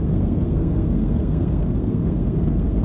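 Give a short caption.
Boeing 737-800's CFM56-7B jet engines spooling up to takeoff thrust and the takeoff roll, heard from inside the cabin.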